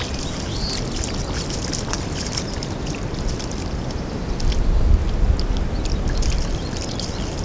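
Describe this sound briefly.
Mule deer wading in shallow pond water: many small splashes and drips over a steady hiss.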